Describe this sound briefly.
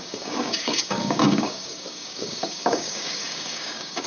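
Meat browning in butter in a pot with a faint steady sizzle, while a utensil scrapes and knocks against the pot a few times.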